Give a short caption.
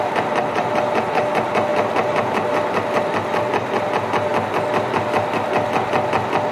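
Milling machine spindle turning a single-point fly cutter through a brass worm wheel blank, cutting a tooth: a fast, even clatter from the cutter's interrupted cut over the steady hum of the spindle drive.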